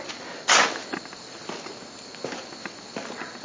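Soft footsteps and small handling noises, with one louder scuff about half a second in, then faint scattered ticks.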